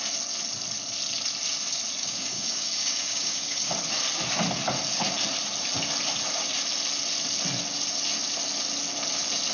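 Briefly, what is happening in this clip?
Chicken breast sizzling in oil in a frying pan, a steady hiss over a faint low hum.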